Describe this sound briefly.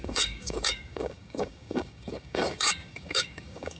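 Metal table knife clinking and scraping against an enamel plate while spreading sauce on a pizza base.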